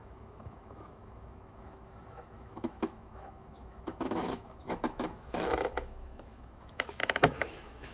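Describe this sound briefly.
Irregular bursts of scraping and rustling on cardboard, several short ones with a few sharp clicks, as a kitten paws at and moves about inside a cardboard play house.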